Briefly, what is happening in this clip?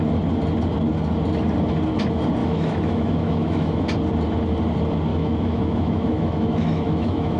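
A 1958 Deutsche Bundesbahn class E10 electric locomotive running along the line, heard from its cab: a steady hum with a few held tones, and the wheels clicking irregularly over the rail joints.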